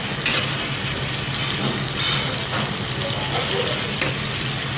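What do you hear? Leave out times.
A steady sizzling hiss and a low hum of a working kitchen, with a few sharp metal clinks of a spoon against a copper pot and steel tray as braised pork pieces are lifted out of their cooking liquid.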